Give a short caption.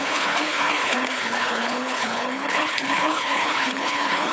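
Ford Falcon XT sedan doing a burnout. The engine is held high.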